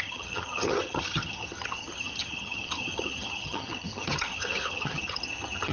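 A person eating by hand from a bowl: mouth-chewing and lip smacks with scattered short wet clicks, over a faint steady high-pitched tone.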